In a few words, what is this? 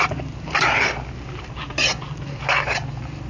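spoon and pot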